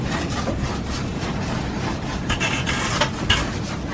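Homemade card-and-tape bird puppet being worked on rods, its hinged wings flapping: continuous papery rustling with irregular light clicks and taps.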